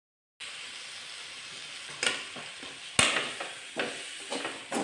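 Onion-tomato masala frying with a steady sizzle in a metal kadai while it is stirred, the spoon scraping and knocking against the pan every second or so. It starts after a short moment of dead silence.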